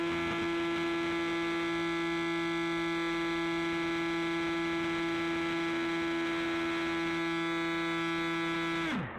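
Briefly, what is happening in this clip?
Stryker F27C RC flying wing's electric motor and propeller, heard from a camera strapped to the plane.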